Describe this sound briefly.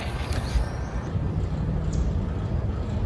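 A steady low rumble runs throughout, with a few sharp clinks of a fork and dishes on a wooden picnic table.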